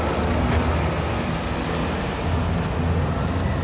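DAF CF440 tractor unit's Paccar 440 bhp Euro 6 diesel engine idling with a steady low hum.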